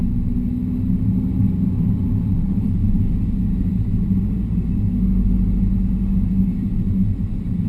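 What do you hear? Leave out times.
Steady low rumble of a Skoda Laura TDI turbo-diesel car cruising at road speed, heard from inside the cabin as engine and tyre noise.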